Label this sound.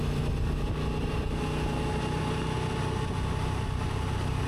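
motorcycle engine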